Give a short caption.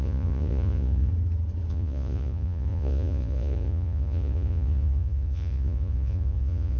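Off-road vehicle's engine running steadily at low revs as it crawls slowly over rock, a loud low drone.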